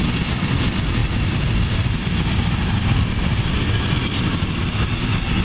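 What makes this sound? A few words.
freight train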